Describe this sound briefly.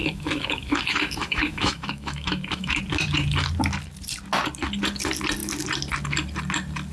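Close-miked crunching and chewing of a crisp fried pork cutlet (donkatsu), the breading crackling with each bite.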